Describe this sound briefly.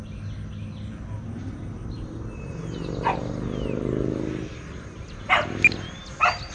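Small dog, a Bichon Frise, barking in short sharp yaps.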